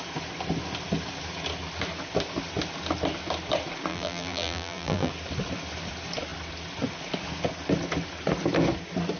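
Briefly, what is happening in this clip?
Tap water running into a stainless steel sink as plastic food containers are rinsed under it. Frequent light knocks and clatters of the containers against the sink come through the running water.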